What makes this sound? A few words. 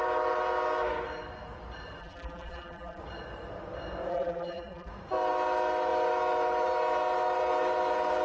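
train horn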